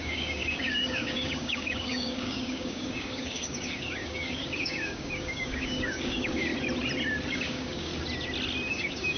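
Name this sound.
birds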